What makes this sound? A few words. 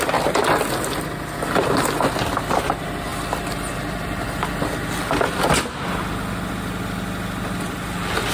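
cardboard crushing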